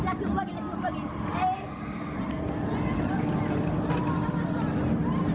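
Bolliger & Mabillard wing coaster train rumbling along its steel track, with people talking and crowd chatter around it and a steady hum underneath.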